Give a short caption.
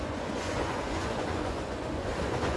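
Freight train of autorack cars rolling past at speed, a steady rumble of wheels on rail with repeated clicks as the wheels cross the rail joints.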